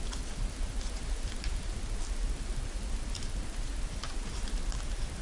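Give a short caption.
Small die-cut paper petals being pinched and shaped between fingers, giving a few faint scattered clicks and crinkles, over a steady low hum.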